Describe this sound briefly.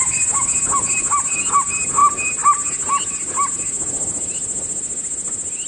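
Steady, high-pitched chorus of insects such as crickets.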